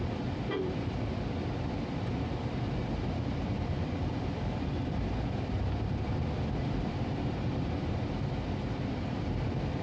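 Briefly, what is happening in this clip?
Steady low rumble of a car's engine and road noise heard from inside the cabin while driving in town traffic.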